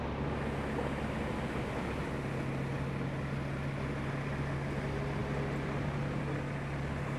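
Heavy road-work truck's engine running steadily as the truck creeps along, a constant low drone with an even hum.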